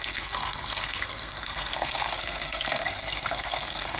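Water poured steadily from a stainless steel kettle into a pot full of vegetables, splashing as it fills the pot around them.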